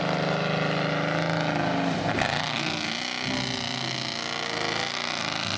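A lifted mud-bogging SUV's engine running hard as the truck drives through a mud pit on oversized tyres. The engine note changes abruptly about two and a half seconds in.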